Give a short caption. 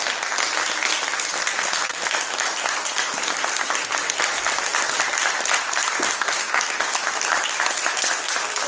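An audience applauding.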